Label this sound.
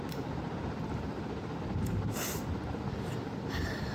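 breathing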